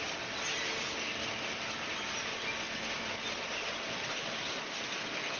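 Inclined chain conveyor of a cardboard baler running, loaded with loose cardboard: a steady, dense mechanical clatter of many rapid small ticks, with a faint steady hum underneath.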